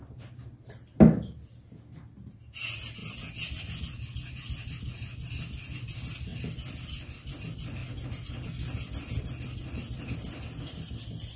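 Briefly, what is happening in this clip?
Daiso kitchen knife being sharpened on a wet whetstone: a steady back-and-forth rasp of the blade on the stone.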